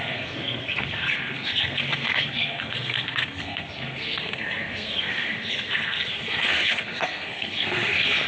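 Cat crunching dry kibble from a foil dish: a run of small, irregular crunches and clicks, with two sharper clicks about three and seven seconds in.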